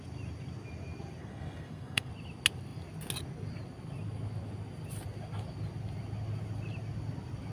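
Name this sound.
handling noise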